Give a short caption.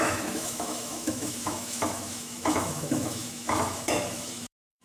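Sliced onions, green chilli and tomato sizzling in oil in a steel pan while a steel spoon stirs them, scraping and knocking against the pan.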